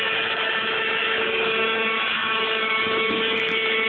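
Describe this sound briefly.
Radio-controlled model helicopter running: a loud, steady high whine from its motor and spinning rotor blades, with the pitch shifting slightly.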